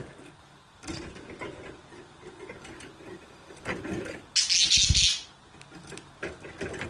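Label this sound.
budgerigar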